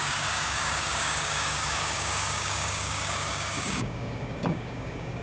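Snowplow truck passing with its blade down: the engine runs under a steady hiss of the plow and tyres on the slushy road. The sound cuts off sharply about three and a half seconds in, leaving a quieter low hum and a single short thump about a second later.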